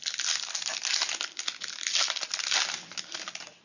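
Foil trading-card booster pack wrapper crinkling as it is opened by hand, stopping near the end.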